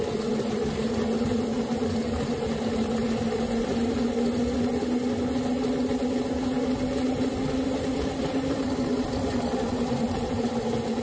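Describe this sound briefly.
A 52 V, 1800 W electric mini scrambler riding along, with tyre and wind noise.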